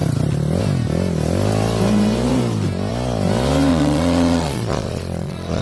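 Dirt bike engine revving up and down repeatedly as it labours up a steep, muddy trail, with several rising and falling revs and one held high for about a second past the middle.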